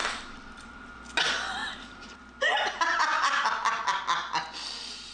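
People laughing: a couple of breathy bursts, then a longer run of voiced laughter in the middle.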